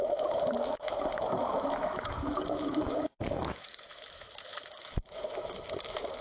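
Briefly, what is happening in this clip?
Muffled rushing and gurgling of water heard through a camera held underwater, with occasional low thumps.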